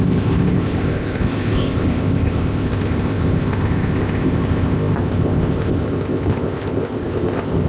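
Steady wind rushing over the microphone, mixed with the low rumble of engine and road noise from riding through city traffic.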